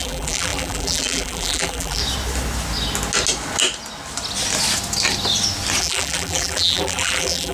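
Short metallic clicks and clinks of a hex chuck key turning in a four-jaw lathe chuck as the chuck is tightened onto a wooden blank. The sharpest two clicks come a little after three seconds in.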